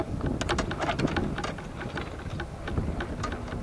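Golf cart driving, with golf clubs clinking and rattling against each other in the bag in many quick irregular clicks over a low rumble.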